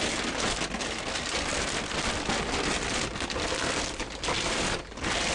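Thin plastic bag crinkling and rustling as it is handled around a computer keyboard unit.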